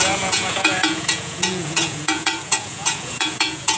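A metal spatula clanks on a large flat griddle (tawa) in a steady rhythm, about four or five strikes a second, as pav bhaji gravy is stirred and mashed, with food sizzling underneath.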